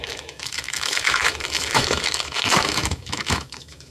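A Pokémon booster pack's foil wrapper being torn open and crinkled: a run of irregular crackles and rips, the loudest between about one and three seconds in, stopping shortly before the end.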